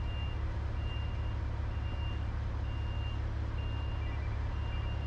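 Heavy-equipment reversing alarm beeping steadily about once a second over the steady low rumble of a diesel engine, from the telehandler working the debris.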